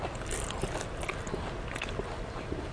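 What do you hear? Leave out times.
Close-miked eating: irregular crunchy bites and chewing of crisp fried fish and pakoda, with mouthfuls of watery rice (panta bhat) eaten by hand.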